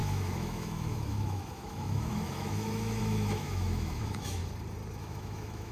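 Lexus IS200 drift car's engine idling, its pitch rising and falling slightly a few times.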